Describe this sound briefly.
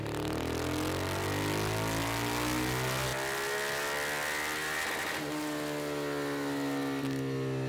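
Kawasaki Z125 Pro's 125cc single-cylinder engine, fitted with a Kitaco super stock kit, running on a dynamometer.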